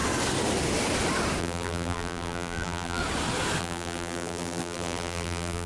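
Small sea waves breaking and washing up the beach, a steady rush of surf that swells twice, about half a second in and again about four seconds in.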